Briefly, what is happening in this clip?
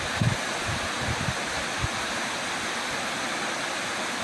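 Waterfall pouring down a rock face into a plunge pool: a steady, even rush of falling water.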